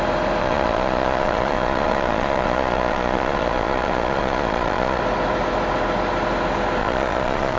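Fendt 1000 Vario tractor's MAN six-cylinder diesel engine running steadily at idle with a steady whine, as the tractor's front is raised hydraulically.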